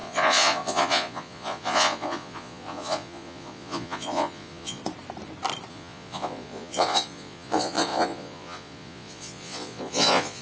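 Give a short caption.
Small hard plastic toy figurines clicking and clinking against one another as they are picked up and set down, in irregular scattered taps with a few short clusters.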